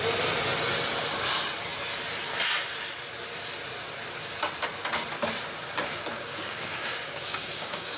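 Vacuum cleaner switched on, starting abruptly and running with a steady loud rush as its hose nozzle sucks dust and grit off the sheet-metal bottom of a boiler casing. Scattered clicks of debris rattle up the hose.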